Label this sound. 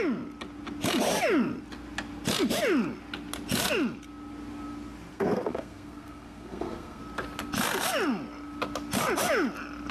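power tool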